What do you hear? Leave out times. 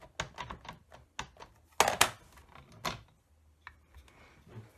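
Plastic-cased ink pad tapped over and over onto a clear rubber stamp held on an acrylic stamping plate: a run of light, irregular clicking taps.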